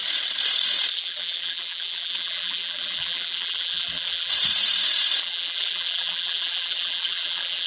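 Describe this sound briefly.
Handheld laser welding head with wire feed welding a steel corner seam: a steady, even hiss of the weld, starting abruptly as the laser fires.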